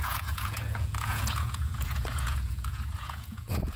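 A hand rummaging in a plastic bucket of live eels and shallow water: wet slithering, scrapes and knocks against the bucket, with a louder thump near the end, over a steady low rumble.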